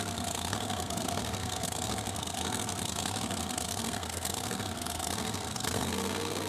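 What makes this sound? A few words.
drag car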